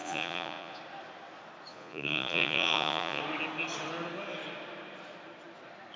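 Indistinct voices in a large indoor sports hall. A man's voice is loudest from about two seconds in.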